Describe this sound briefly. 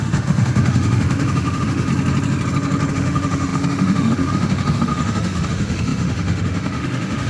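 Yamaha Enduro two-stroke outboard motors running steadily, driving the boat along with a constant engine note.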